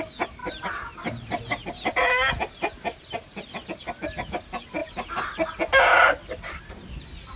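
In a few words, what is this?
chicken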